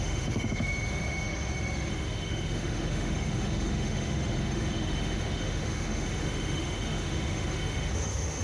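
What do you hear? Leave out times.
Helicopter in flight: steady rotor and turbine noise with high turbine whine tones.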